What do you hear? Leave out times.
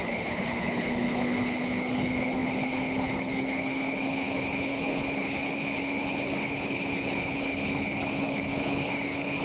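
Motorcycle engine running steadily on the road.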